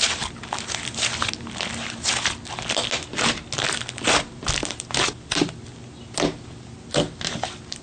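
Thick, fluffy clay slime squished, folded and poked by hand, giving irregular sharp bubble pops and crackles, a few of them much louder than the rest.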